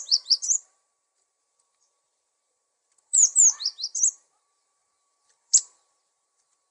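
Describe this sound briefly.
Cinereous tit singing.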